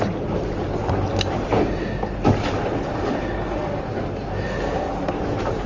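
Seawater rushing along a sailing catamaran's hull, heard inside a low cabin, over a steady low hum. A couple of short knocks or creaks come about one and a half and two and a half seconds in.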